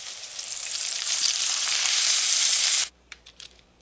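Bacon frying in a cast-iron skillet: a steady sizzling hiss with fine crackle that grows a little louder, then cuts off suddenly about three seconds in. A couple of faint clicks follow.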